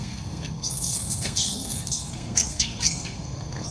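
Macaque squealing in a rapid run of short, high-pitched arching cries, starting about a second in, as the monkeys grapple.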